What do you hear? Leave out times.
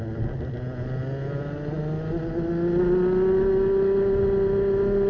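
Racing kart's two-stroke engine heard onboard, running at low revs through a slow corner.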